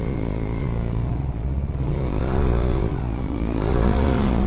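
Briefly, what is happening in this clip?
Suzuki GSX-R150's single-cylinder four-stroke engine running steadily at low revs.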